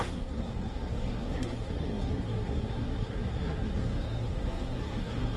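Truck's diesel engine running steadily under road noise. A short horn toot sounds right at the start.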